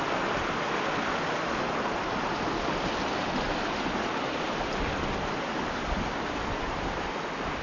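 Steady rush of a shallow mountain river running over stones and a small riffle.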